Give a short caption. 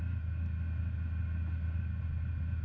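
Triumph sport motorcycle engine heard from on board, running at a steady low road speed along the pit lane.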